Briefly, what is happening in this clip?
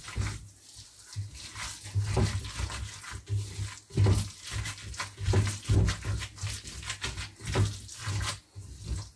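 A gloved hand squeezing and kneading raw ground beef in a bowl: irregular wet squelching and soft slaps.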